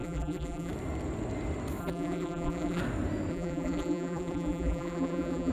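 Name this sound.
engine noise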